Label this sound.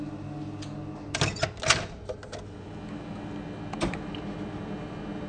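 clicks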